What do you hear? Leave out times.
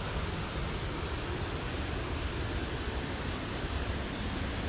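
Waterfall rushing, a steady, even noise of falling water.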